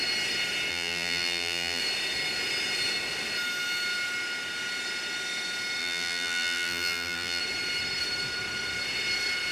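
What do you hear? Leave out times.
AV-8B Harrier II jet engine whining on the ground, a set of steady high tones.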